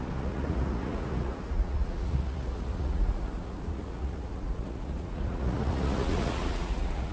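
Surf washing up the sand at the water's edge, with wind rumbling on the microphone. A wave rushes in and grows loudest about five and a half to six and a half seconds in.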